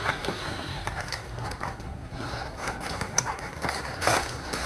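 Cardboard packaging being handled and opened: soft rustles, scrapes and small taps. The loudest tap comes about four seconds in.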